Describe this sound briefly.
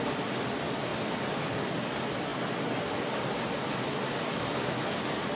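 PWL ProCat rake-type fine screen in operation: wastewater rushing through its 2 mm screen bars while the rake mechanism runs, a loud steady rushing rumble.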